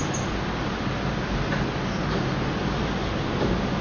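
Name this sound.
marmoset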